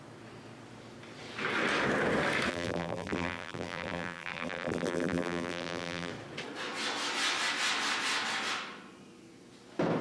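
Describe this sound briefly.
Hand sanding of the primed and filled steel body of a 1972 Triumph GT6 with sandpaper on a flat block.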